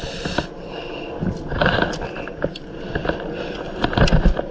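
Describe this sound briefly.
Handling noise from a hand-line fishing winder being turned to pay out line: irregular clicks and knocks.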